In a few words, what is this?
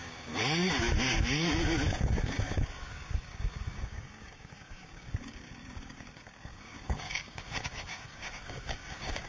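dirt bike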